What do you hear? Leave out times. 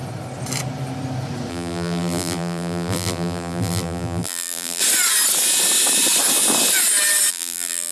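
A low steady hum.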